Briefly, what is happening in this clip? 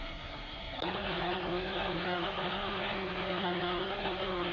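Steady multi-tone hum of a train standing at a station, with its on-board equipment running.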